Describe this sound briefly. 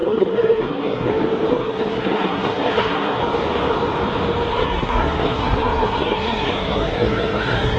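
Twin-engine jet airliner taxiing at low power: a steady engine rumble and hiss with a whine that sinks slowly in pitch, and a sweeping, hollow phasing in the tone as the aircraft moves.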